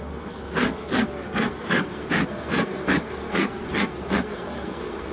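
A beekeeper's bellows smoker is puffed about ten times in quick, even succession, roughly two and a half puffs a second, giving the bees a dose of smoke. Under it runs the steady hum of honeybees.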